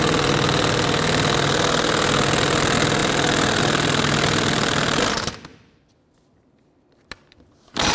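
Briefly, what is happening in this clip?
Air impact wrench hammering on the screw of a C-frame ball joint press, forcing the lower ball joint out of a Ford Ranger steering knuckle.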